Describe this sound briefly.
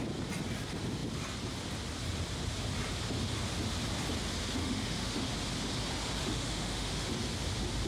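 Double-stack intermodal well cars loaded with shipping containers rolling past close by: a steady, loud rush and rumble of steel wheels on the rails.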